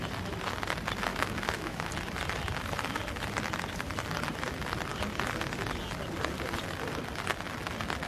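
Steady rain, a continuous hiss dotted with many small drop ticks.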